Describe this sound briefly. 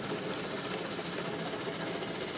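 Siemens dishwasher running.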